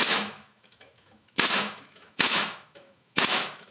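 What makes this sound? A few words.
nail gun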